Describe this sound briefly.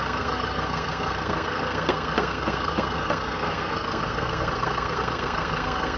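Lift truck (forklift) engine running steadily at idle, with a steady whine over the hum.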